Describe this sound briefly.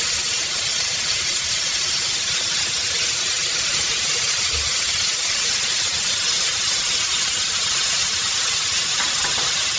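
Lamb chops sizzling steadily in a hot ridged grill pan.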